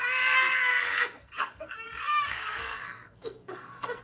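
People laughing hard. It starts with a long, high-pitched squeal of laughter about a second long, then breaks into fluttering cackles and fades near the end.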